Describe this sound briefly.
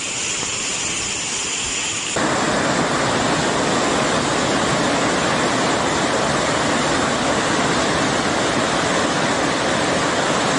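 Floodwater rushing through a street in heavy rain.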